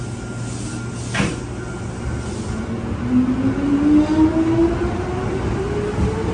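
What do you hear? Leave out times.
Hankyu 7000 series electric train departing.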